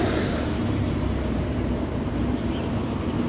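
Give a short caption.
Road traffic.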